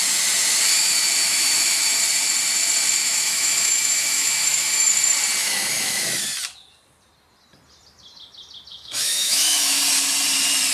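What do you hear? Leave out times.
Cordless drill running at speed, boring a pilot hole with a steady whine. It runs in four stretches, a long one.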